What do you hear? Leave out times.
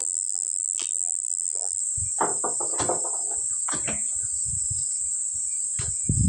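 Insects buzzing in one steady high-pitched drone, with scattered knocks and rustling thuds as oil palm fruit bunches are pitched up onto a truck's heaped load.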